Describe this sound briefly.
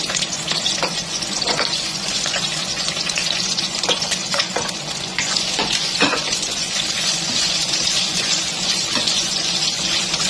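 Bell pepper strips sizzling steadily as they fry in hot oil in a non-stick pan. A plastic spatula taps and scrapes against the pan now and then as they are stirred.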